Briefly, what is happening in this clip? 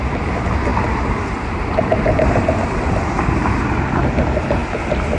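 City street ambience heard while walking: a steady low rumble of traffic mixed with wind on the microphone, with faint short tones now and then.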